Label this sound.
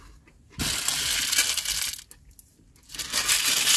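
paper packaging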